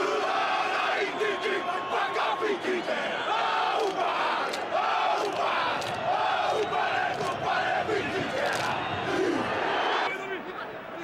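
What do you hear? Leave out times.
The New Zealand All Blacks performing the haka, a chant shouted together by the team, over the noise of a large stadium crowd.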